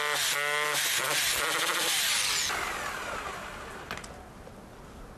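Electric power tool motor running with a steady whine in a few short bursts, then winding down with a falling pitch about two and a half seconds in, used to widen a hole in a stone wall.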